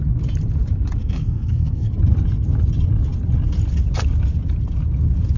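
Steady low rumble of a moving car's engine and tyres on the road, heard inside the cabin. A brief sharp sound about four seconds in.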